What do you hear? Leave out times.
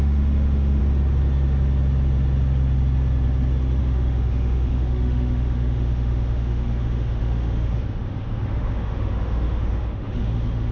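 Diesel semi-truck engine running steadily, its pitch shifting abruptly a few times.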